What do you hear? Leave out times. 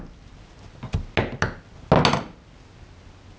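Small hammer chipping at ice frozen around a flashlight.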